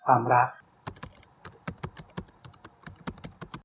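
A quick, irregular run of light, sharp clicks and taps, several a second, starting about a second in and stopping just before the end.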